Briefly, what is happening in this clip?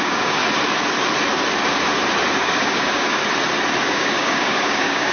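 Tecnam Sierra's Rotax 912 flat-four engine and propeller heard from inside the cockpit, running steadily at takeoff power through the takeoff and climb-out.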